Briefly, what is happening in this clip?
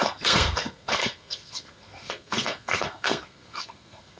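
A deck of tarot-style divination cards being shuffled by hand, overhand, with packets of cards slid and slapped from one hand to the other in a quick, irregular run of soft rustling snaps.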